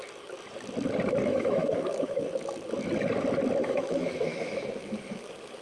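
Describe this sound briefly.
A scuba diver breathing through a regulator underwater.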